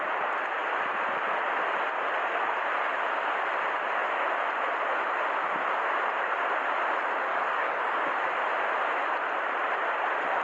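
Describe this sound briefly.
Shallow river water rushing steadily over boulders in a riffle, close by: an even hiss of moving water with no break or change.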